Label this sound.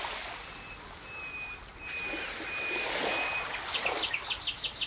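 birds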